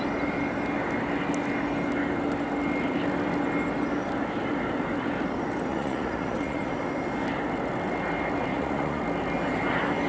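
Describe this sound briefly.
Airbus A310-300's twin jet engines running at taxi power as the freighter taxis: a steady rushing jet sound with a held low drone and a high whine.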